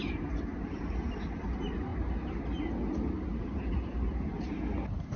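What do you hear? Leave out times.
Small birds chirping in short, scattered calls over a steady low rumble of distant city traffic.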